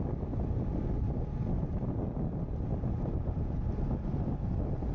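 Wind buffeting the microphone of a moving motorcycle: a steady, heavy low rumble, with the bike's running and tyre noise on the wet road mixed in.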